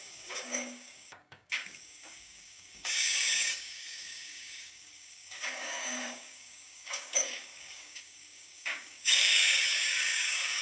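Sound decoder of an REE Moyse MB-050S model shunting tractor playing starter-cranking attempts in short bursts, about six of them with the longest near the end, the diesel not catching: a simulated failed start on a flat battery.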